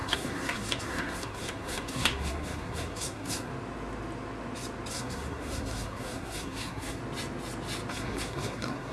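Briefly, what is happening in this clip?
Pastry brush rubbing oil over a sheet of paper on a metal tray: quick back-and-forth brush strokes, a dry scratching and swishing repeated many times.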